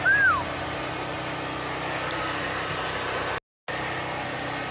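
Steady outdoor background noise with a faint hum, broken by a brief high vocal sound near the start. About three and a half seconds in, the sound cuts to total silence for a split second.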